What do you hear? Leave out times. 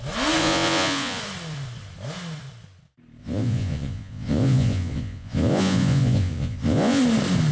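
Yamaha XJR 1300 air-cooled inline-four standing still and revved in quick throttle blips, each a sharp rise and fall in pitch.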